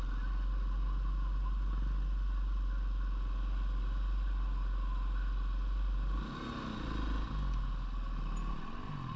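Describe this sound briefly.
Four-stroke dirt bike engine running while riding.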